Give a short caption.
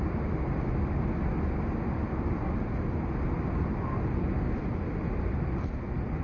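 Interior noise of a BMW 740d (G11) saloon driving at well over 200 km/h: a steady, loud rush of wind and tyre noise over the low drone of the engine. The noise stays even throughout.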